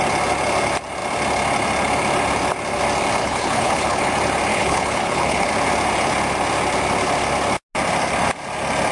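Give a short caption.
Fire engine's motor running steadily.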